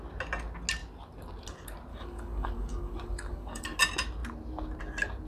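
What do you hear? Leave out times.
Eating at the table.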